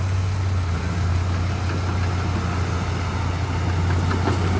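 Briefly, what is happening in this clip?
Diesel engine of heavy earthmoving machinery running, its low drone swelling and easing as the load changes, with a few brief rattles.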